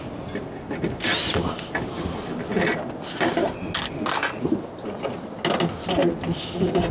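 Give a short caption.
Scattered clicks, knocks and small metallic rattles of hands and tools working on an air-conditioner outdoor unit, opening its side panel, with a couple of brief scraping rustles.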